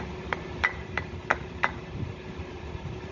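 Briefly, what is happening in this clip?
A quick series of about eight sharp taps over a steady hum.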